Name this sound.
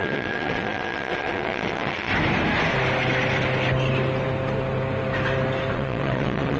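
ship whistle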